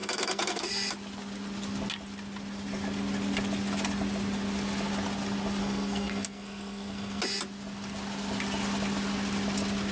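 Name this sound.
milling machine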